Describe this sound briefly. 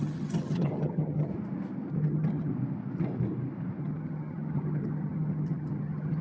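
Miniature railway carriages running along the track, heard from on board: a steady rumble of the wheels on the rails with occasional sharp clicks and knocks.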